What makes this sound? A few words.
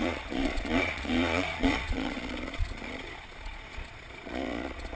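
motorcycle engine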